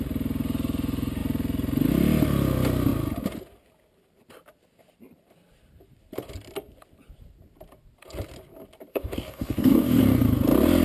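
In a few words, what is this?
dirt bike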